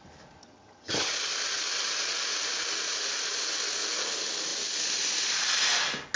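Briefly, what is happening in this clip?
Pliers clicking and scraping on the top of a 5-litre beer keg as they grip and pry at its tap valve.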